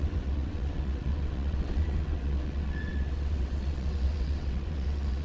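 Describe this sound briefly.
Commuter train running, heard from inside the passenger car: a steady low rumble of the wheels on the track.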